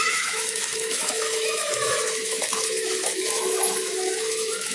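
Thick tamarind and jaggery chutney simmering in a steel kadai: a steady hiss with many small bubble pops. A faint hum comes and goes underneath.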